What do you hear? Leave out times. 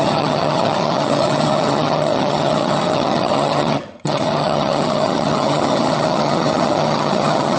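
Handheld Hotery HZ-8389 brazing torch burning LPG.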